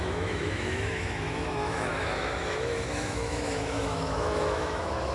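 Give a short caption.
Dirt super late model race cars' V8 engines running hard as several cars circle the dirt oval, the pitch rising and falling as they back off into the turns and power out again.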